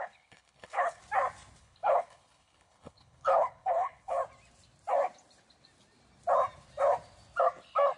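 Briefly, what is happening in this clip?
Beagles barking in short, repeated barks as they work a rabbit's scent trail.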